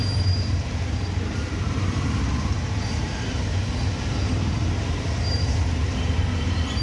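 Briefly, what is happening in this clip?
Auto-rickshaw engine running with a steady low drone, heard from inside the open three-wheeler cabin, over the noise of surrounding traffic. Faint, short high-pitched tones come and go now and then.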